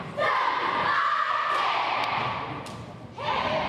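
Cheerleading squad shouting a cheer together in long, loud phrases, with a few sharp impacts in between.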